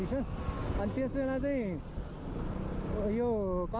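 A man talking in a few short phrases over the steady rush of wind and the running engine of a motorcycle being ridden through traffic.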